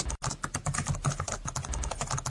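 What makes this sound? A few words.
computer keyboard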